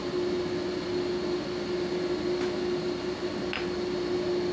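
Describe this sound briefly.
Steady machine hum with one strong low tone and a faint high whine.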